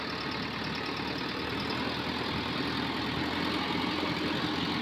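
Diesel engine of a JCB backhoe loader running steadily at close range, growing slightly louder.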